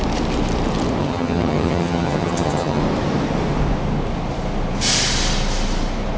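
Steady low rumble of a store entrance while walking through, with a paper food wrapper crinkling faintly near the start. About four and a half seconds in, a rush of air hisses for about a second while passing through the open automatic exit doors.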